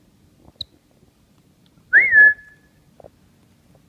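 A single short whistle that swoops up, dips and then holds level for a moment, with soft rustling of bedcovers under it. A faint click comes before it, and a couple of light ticks follow.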